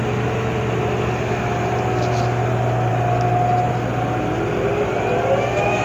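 Floating crane machinery running with a steady low hum. About four and a half seconds in, a whine starts rising in pitch as the machinery speeds up.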